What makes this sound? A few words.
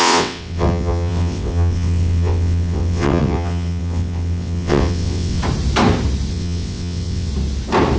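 hand tools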